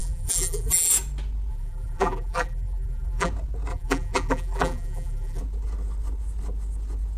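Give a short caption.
Screwdriver clicking and clinking as it is picked up and worked on the screws of a Canon MF216n printer's plastic rear cover.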